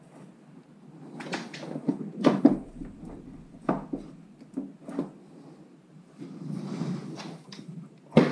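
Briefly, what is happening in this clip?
Irregular clunks, knocks and scrapes as a KTM 1190 Adventure's rear wheel is lifted and jiggled into the swingarm, its new wave brake disc being worked in between the caliper pads.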